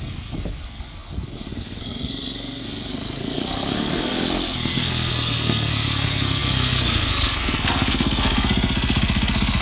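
KTM 450cc single-cylinder four-stroke dirt bike engine powering a go-kart. It fades as the kart moves off, then revs up with a rising pitch and grows louder as the kart comes back. It runs close by with an even, low beat near the end.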